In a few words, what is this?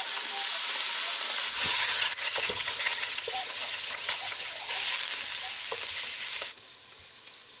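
frying pan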